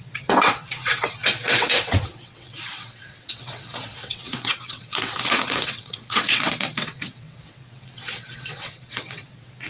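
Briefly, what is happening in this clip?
Handling noise from assembling a rollabout hair dryer stand: scattered knocks and clatter of its plastic and metal pole pieces being fitted together.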